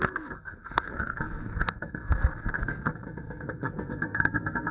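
Stand-up jet ski engine running steadily on the water, its whine holding an even pitch, with several sharp knocks and bumps scattered through it.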